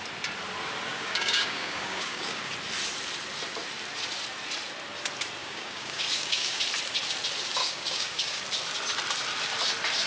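Wok frying over a big gas flame: a steady sizzling rush with quick metal clatters and scrapes of the spatula against the wok, coming thick and fast in the second half.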